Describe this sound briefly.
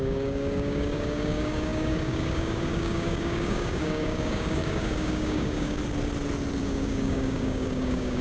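Suzuki GSX-R 1000's inline-four engine pulling along the road under steady throttle.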